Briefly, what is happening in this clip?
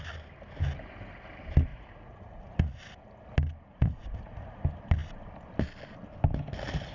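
Water sloshing and gurgling around a camera in its waterproof housing as it is lowered into the sea and held underwater.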